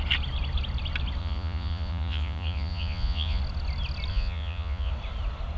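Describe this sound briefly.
Norfolk Southern freight train moving slowly past.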